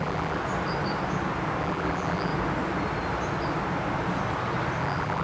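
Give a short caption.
Steady outdoor background noise, a broad hiss with a faint low hum beneath it, and faint high chirps now and then.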